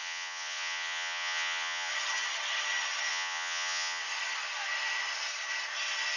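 CNC plasma cutter torch cutting steel sheet: a steady hiss with a thin high whine.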